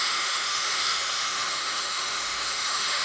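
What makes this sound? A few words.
torch flame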